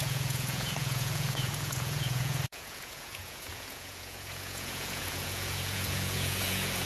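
Steady rain falling on garden foliage, with scattered single drops and a low rumble underneath. The sound cuts off abruptly about two and a half seconds in and returns quieter, slowly swelling toward the end.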